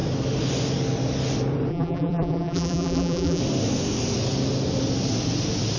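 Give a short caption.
Gravity-feed spray gun hissing as it sprays basecoat onto car panels.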